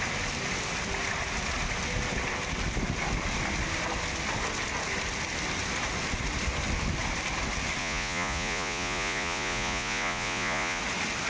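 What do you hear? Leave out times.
Heavy rain mixed with hail falling on concrete and a wet road: a steady hiss of rain with occasional sharp ticks of hailstones striking.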